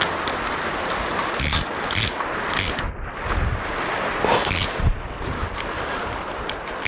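Sharp metal clicks and clanks, about six of them at uneven intervals, from hand-fitting wire-rope cable hardware (thimbles and cable clamps) on a steel sawmill frame, over a steady background hiss.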